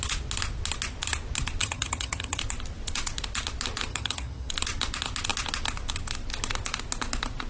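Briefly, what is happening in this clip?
Long fake acrylic nails tapping rapidly on the pink plastic cap of a heat protector bottle: a fast, steady patter of small clicks with a few brief pauses.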